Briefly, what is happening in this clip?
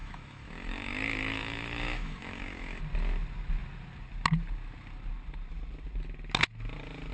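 Dirt bike engine revving up and down while riding a rough trail, heard from a helmet camera.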